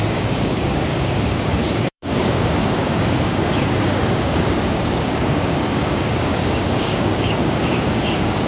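Floodwater rushing in a swollen river: a steady, even noise with no let-up. It cuts out for an instant about two seconds in.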